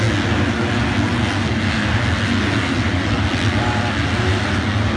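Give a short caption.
Several motocross dirt bikes racing on the track, their engines running and revving together in a loud, steady drone.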